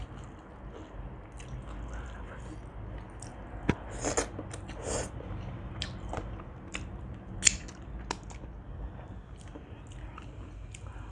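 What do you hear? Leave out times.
Close-miked eating sounds.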